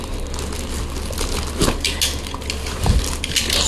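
Product packaging rustling and crinkling as it is handled, with scattered light clicks and a soft thump about three seconds in.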